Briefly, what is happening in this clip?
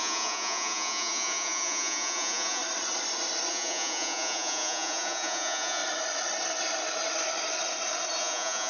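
LNER A4 steam locomotive 60007 Sir Nigel Gresley blowing off steam: a loud, steady hiss that holds unbroken without chuffs or pauses.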